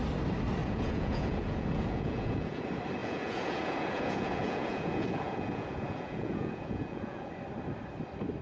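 Container freight train rolling past on the rails. Its heavy low rumble drops away about two and a half seconds in, leaving wheel-on-rail noise with a faint steady whine.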